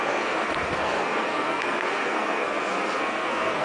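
Steady background hiss with two faint clicks close together about halfway through.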